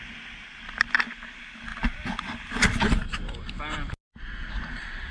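Wind rumbling on the camera microphone, with a few knocks from the camera being handled and a short stretch of voice a little past halfway. The sound drops out completely for a split second about three quarters of the way through.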